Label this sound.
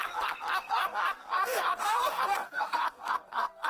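laughter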